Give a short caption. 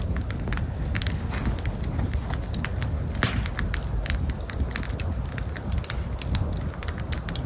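Wood campfire crackling quietly, with many small ticks and four sharper pops spread through.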